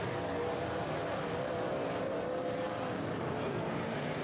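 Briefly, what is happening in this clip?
A field of IMCA Modified dirt-track race cars running at racing speed, their V8 engines blending into one loud, steady drone that wavers in pitch as drivers lift and accelerate through the turns.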